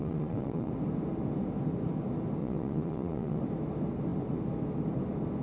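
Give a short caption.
Steady low rumble of jet engines running, holding level with no rise or fall.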